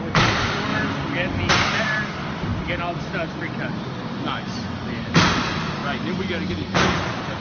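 Four loud, sharp bangs at irregular intervals, each ringing out in a long echo through a large open shop building: nails being driven into wall framing by the framing crew.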